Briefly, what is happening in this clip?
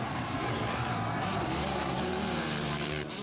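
Motocross bike engines revving up and down as the riders race, their pitch rising and falling.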